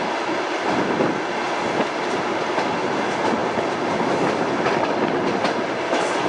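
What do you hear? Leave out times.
Steady running noise of a moving passenger train heard from inside the coach, with scattered clicks of the wheels over the rails.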